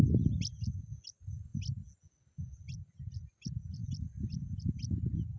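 Short, high, thin chirps from small birds, repeating about three times a second, over low gusts of wind buffeting the microphone. The wind is the louder sound; it dies away in the middle and rises again near the end.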